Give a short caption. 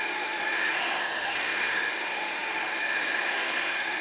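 Revlon 500-watt styling-brush hair dryer running steadily, a rush of air with a constant motor whine.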